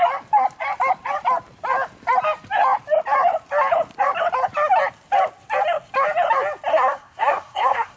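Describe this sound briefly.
Several beagles baying on the track of a rabbit in full chase.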